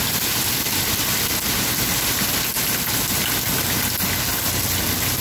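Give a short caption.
Hurricane rain falling steadily: a constant hiss with many close drops ticking on nearby surfaces.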